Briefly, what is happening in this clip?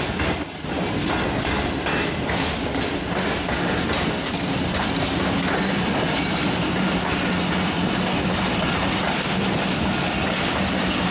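Pakistan Railways passenger coaches rolling past on the adjacent track: a steady rumble with a continuous clickety-clack of wheels over the rail joints.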